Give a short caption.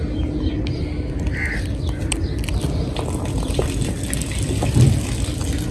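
Outdoor background with a few short bird chirps and scattered rustles and clicks of handling.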